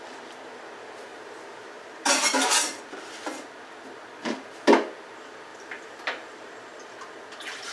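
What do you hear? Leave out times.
Steel saucepan and plastic colander knocking and clattering in a stainless steel sink.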